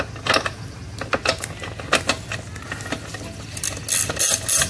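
A few faint handling clicks, then from about four seconds in a quick, even run of sharp metallic clicks, about four a second, as a socket ratchet is worked on the mower's screws.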